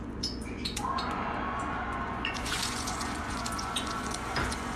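Avocado oil heating in a skillet, crackling and spitting, the crackle thickening about two seconds in. A few light clicks sound near the start.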